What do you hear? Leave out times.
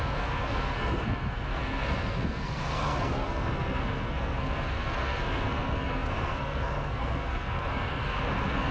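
Wind rushing over a handlebar-mounted action camera on a moving road bike, a loud steady rush, with several motor vehicles passing by, each rising and falling in pitch.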